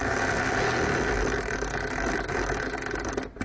Clock (Cuckoo) - Wind 3
Cuckoo clock's third chain being pulled to wind the cuckoo-chime mechanism.
clock, clockwork, cuckoo-clock, mechanism, wind-up, windup